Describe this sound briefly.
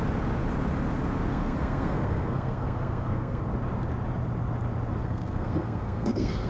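Bajaj motorcycle engine running under way as it is ridden.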